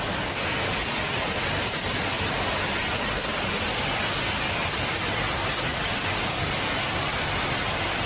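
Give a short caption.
Gas burner flames hissing steadily as they heat glass rods, with a few short clicks.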